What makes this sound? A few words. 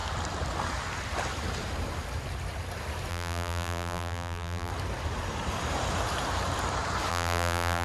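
waves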